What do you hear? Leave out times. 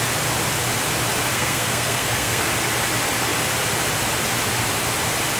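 Water spraying steadily from a row of flat-fan spray nozzles onto a patternator table: a continuous even hiss, with a low steady hum beneath it.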